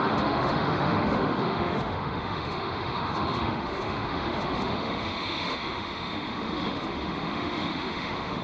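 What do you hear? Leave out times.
Boeing 757's Rolls-Royce RB211 jet engines running at taxi idle as the airliner rolls in: a steady rush of jet noise with a thin whine on top.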